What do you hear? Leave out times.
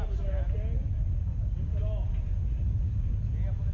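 Scattered shouts and calls from players and coaches across a baseball field.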